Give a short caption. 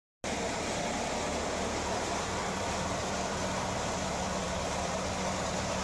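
Diamond thresher running steadily with the tractor behind it, threshing taramira (rocket) stalks: a loud, even mechanical drone.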